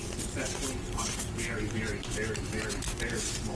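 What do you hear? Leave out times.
Stack of 2018 Score football trading cards being flipped through by hand: soft repeated clicks and slides of card against card.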